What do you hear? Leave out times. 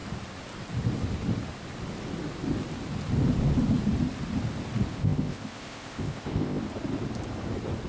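Thunderstorm: steady rain hiss.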